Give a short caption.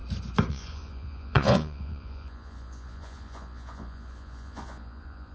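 A chef's knife striking a wooden cutting board while slicing cherry tomatoes: a few separate chops.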